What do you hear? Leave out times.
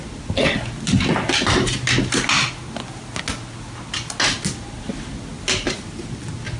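Soft rustling and scuffling with scattered light clicks and taps as a kitten scrambles over a person's lap and a dog moves up close to it.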